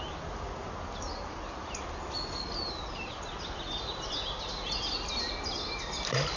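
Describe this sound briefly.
Small birds chirping throughout.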